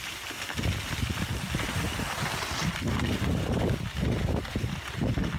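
Skis sliding and scraping over packed, tracked snow, with wind rumbling unevenly on the phone's microphone and getting louder from about three seconds in.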